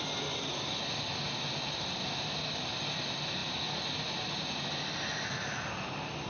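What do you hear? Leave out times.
Spindle of a Reksis CNC woodworking machine with an HSD aggregate head running with a steady high-pitched whine over a hiss.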